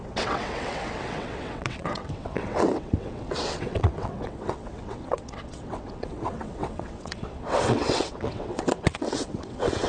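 Close-miked eating sounds. A knife cuts and scrapes through a soft green sponge cake with cream filling, with short clicks of metal cutlery. Then come wet chewing and mouth sounds as a mouthful of cake is eaten.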